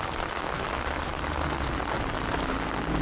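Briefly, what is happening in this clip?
Steady rain falling.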